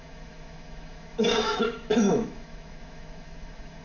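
A man coughs twice close to the microphone, about a second in. The two short coughs are about two-thirds of a second apart.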